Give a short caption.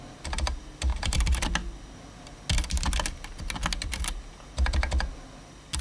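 Fast typing on a custom mechanical keyboard with Gateron Clear linear switches, PBT keycaps and a bent steel case.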